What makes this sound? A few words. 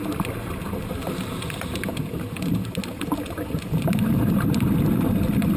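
scuba bubbles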